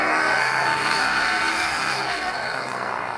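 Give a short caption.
Paramotor engine and propeller buzzing overhead, its pitch rising and falling several times as the machine flies past and the throttle changes.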